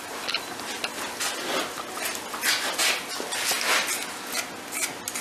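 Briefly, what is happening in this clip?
A carpenter's utility knife blade slicing and scraping through deer hide around the antler bases in faint, intermittent strokes.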